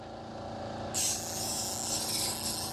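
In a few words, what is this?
fishing reel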